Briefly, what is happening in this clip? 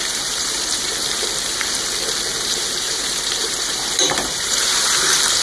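Calamari rings deep-frying in oil in a stainless steel pan, a steady sizzle.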